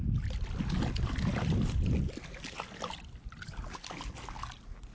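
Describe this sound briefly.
Water sloshing and splashing at close range, mixed with irregular knocks and rustles of handling.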